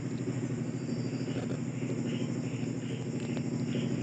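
Insect chirping in the background, a short high chirp repeating about three times a second from about a second in, over a low steady hum.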